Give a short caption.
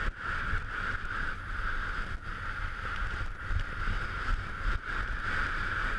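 Skis scraping and chattering over wind-crusted snow on a downhill run, with wind rushing over the action camera's microphone.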